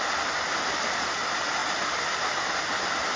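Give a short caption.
Waterfall pouring down a rock face into a pool, a steady rush of water.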